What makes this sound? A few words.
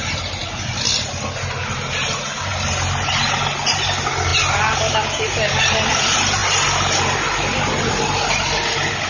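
dump truck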